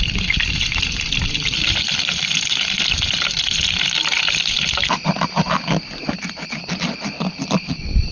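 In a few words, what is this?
creek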